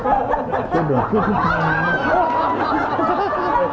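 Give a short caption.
Audience laughing and chuckling, many voices overlapping.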